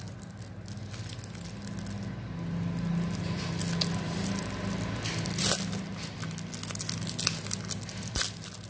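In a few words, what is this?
plastic wrapper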